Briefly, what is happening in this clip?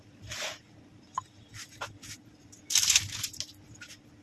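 Handling noises: parchment paper rustling and a palette knife scraping as jam is scooped from a plastic tub and spread over a sponge sheet, in short scattered bursts.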